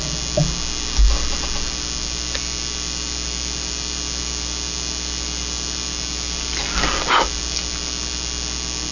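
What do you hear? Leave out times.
Steady electrical mains hum. A few light taps and handling noises stand out from it.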